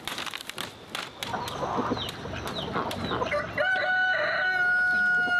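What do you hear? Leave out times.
Roosters crowing several times in long, drawn-out calls, with hens clucking in between.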